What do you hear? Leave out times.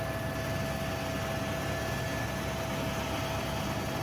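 Helicopter in flight heard from inside the cabin: a loud, steady drone of engine and rotor with a constant tone held over it.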